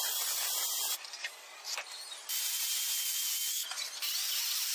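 Power tools working steel: an abrasive cut-off saw grinding through a steel rod, then an electric drill boring into sheet metal. Both give a steady hiss with a faint high whine, broken by two short pauses about one and three and a half seconds in.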